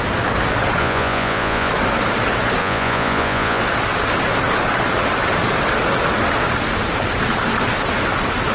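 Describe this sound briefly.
Steady rain falling, an even hiss with scattered sharp little ticks of drops.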